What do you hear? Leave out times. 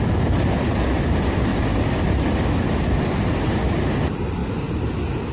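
Floodwater rushing in a steady, loud torrent.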